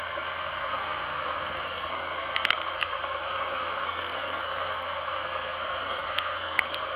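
Motorcycle engine idling steadily. A few sharp clicks, a small cluster about two and a half seconds in and a few more near the end.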